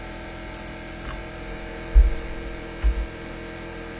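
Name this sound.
clicks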